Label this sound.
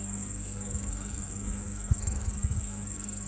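insect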